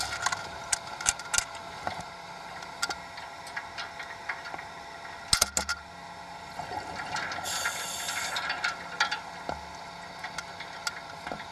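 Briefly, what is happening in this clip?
Underwater sound through a camera housing.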